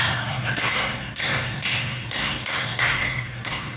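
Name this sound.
spoon and bowl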